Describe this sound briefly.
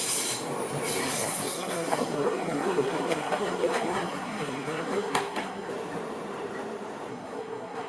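Seibu Ikebukuro Line electric train running past at speed.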